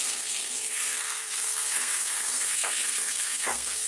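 Handheld shower head spraying water onto a wet dog's coat in a bathtub: a steady hiss of spray. A couple of soft bumps come near the end.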